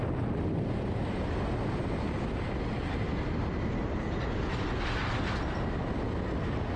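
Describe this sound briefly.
International semi-tractor hauling a container trailer at road speed close by: a steady, loud rumble of diesel engine and tyres on the road, with road noise.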